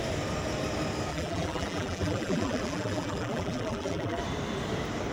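Battery-powered ride-on toy car driving: its small electric motor running and its hard plastic wheels rolling over a tiled floor, a steady rumble.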